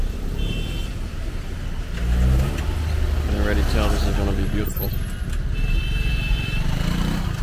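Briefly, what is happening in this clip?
Low, steady engine and road rumble of a taxi driving through city traffic, with a few short pitched sounds from the traffic around it.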